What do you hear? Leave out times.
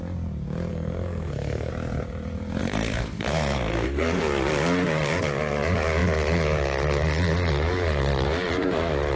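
Off-road vehicle engine revving hard, its pitch swinging up and down again and again.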